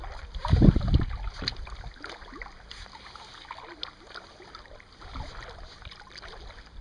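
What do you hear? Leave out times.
Kayak paddles dipping and splashing, with water lapping around a kayak hull.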